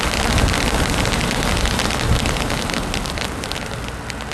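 Ground fountain firework spraying sparks: a dense hiss full of rapid sharp crackles, fading away over the last second or so.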